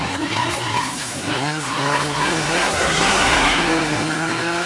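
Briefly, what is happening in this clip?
Car engine revving hard, its pitch climbing and dropping again and again as it is worked through the revs.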